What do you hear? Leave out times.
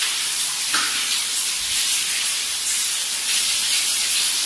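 Steady hissing rush of rainwater leaking into the building through the roof after roofing work.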